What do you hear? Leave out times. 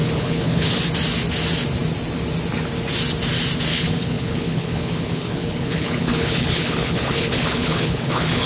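Compressed-air touch-up spray gun spraying refinish coats onto a repaired alloy wheel rim, in hissing bursts that start and stop.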